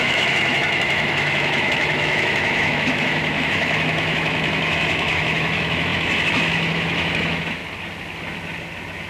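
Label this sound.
tractor engine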